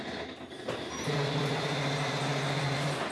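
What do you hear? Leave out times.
Ghost train dark ride's car running along its track amid mechanical scare effects.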